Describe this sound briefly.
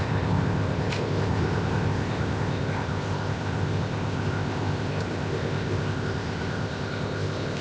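Crane engine running with a steady low drone.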